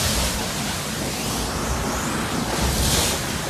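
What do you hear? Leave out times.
Wind buffeting the microphone over the rush of the sea along the hull of an IMOCA racing yacht sailing fast in rough water.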